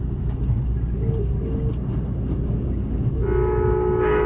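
Train horn sounding for a grade crossing, heard from aboard the train over the steady low rumble of the cars running on the rails: one blast ends just as the sound begins, and another blast of about a second comes in near the end.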